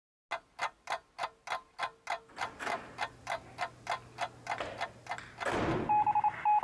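After a moment of silence, a steady run of sharp clicks, about four a second, goes on for about five seconds. Then comes a short high beep repeated three times, and near the end a rising sweep.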